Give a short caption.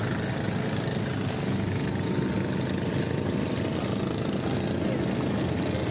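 Engine of a motorized outrigger boat (bangka) running steadily under way, mixed with the rush of water and spray along the hull.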